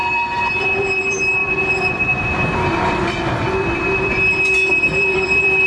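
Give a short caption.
Freight train of four-wheeled private-owner coal wagons and a brake van rolling slowly past, the wheels squealing on the rails with a steady high-pitched tone over a low rumble.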